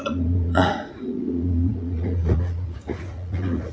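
A man belching while drinking cup after cup of raib (Moroccan fermented milk). There is a sharp loud burst about a second in, then a drawn-out low belch, and smaller clicks and mouth noises later.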